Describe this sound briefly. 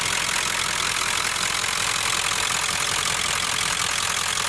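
1995 Ford F-250's 7.3-litre Powerstroke V8 turbo diesel idling steadily, heard with the hood open.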